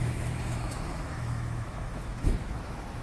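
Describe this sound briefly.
City street traffic: cars driving past with a steady low rumble, cutting off abruptly and resuming a few times.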